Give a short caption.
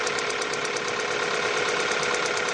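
Overhead-cam engine running at 14,000 RPM, its valvetrain giving a fast, even ticking over a steady mechanical hum.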